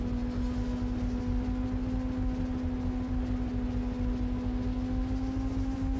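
Sport motorcycle engine held at a steady high rev at speed, one constant engine note, with heavy wind rumble on the onboard microphone.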